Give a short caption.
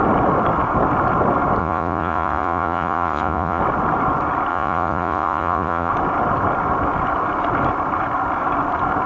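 Wind buffeting the microphone of a camera on a moving bicycle, over a steady rush of road noise.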